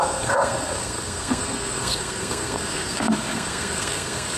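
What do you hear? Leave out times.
Honey bees buzzing around an open beehive, with a few sharp knocks and short scraping sounds as wooden hive frames are pried loose with a hive tool and lifted out.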